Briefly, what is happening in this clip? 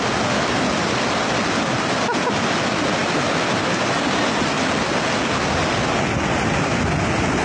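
Steady rush of a fast, swollen river in flood.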